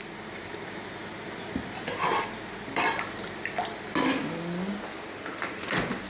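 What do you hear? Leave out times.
Metal spoon clinking and scraping against a nonstick saucepan as thick mushroom soup is stirred.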